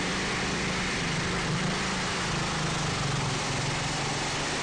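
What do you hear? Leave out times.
Modified pulling tractor with twin Rolls-Royce Griffon V12 aero engines running at full power under load on a pull, a loud steady blare of engine noise.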